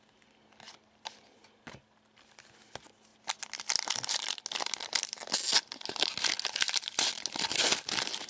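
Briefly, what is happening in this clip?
A foil trading-card pack being torn open.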